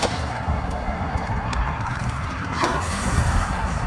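A hooked carp splashing at the water's surface at the very start, then steady low background noise with a few faint ticks while the fish is played on the line.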